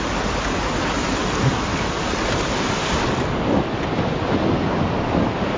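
Whitewater rapids rushing loudly and steadily around an inflatable raft riding through them; the highest hiss thins out a little past halfway.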